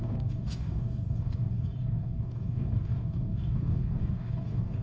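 A small boat's outboard motor running steadily with a low hum and a thin, even whine, and a sharp click about a second in.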